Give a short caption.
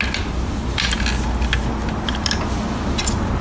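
Scattered small clicks and taps as a model pickup truck is handled and taken apart, with a front wheel pulled off its axle.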